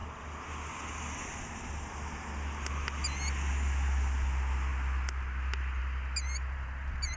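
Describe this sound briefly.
Killdeer giving a run of short, sharp alarm calls, about a dozen spaced through, the calls of a parent bird defending its nest.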